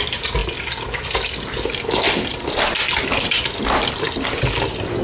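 A spoon stirring a wet ground chicken mixture in a large stainless steel stock pot: wet squelching and sloshing with irregular scrapes and clicks against the metal.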